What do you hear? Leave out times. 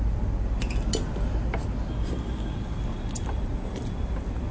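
Scattered small clicks and taps of a test probe and fingers handling a phone circuit board, over a steady low hum.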